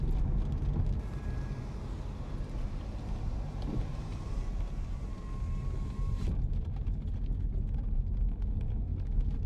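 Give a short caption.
Car driving, a steady low rumble of engine and road.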